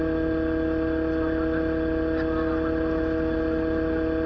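Excavator's diesel engine and hydraulic pump running at a steady speed: a constant drone with a steady whine over it, unchanging throughout.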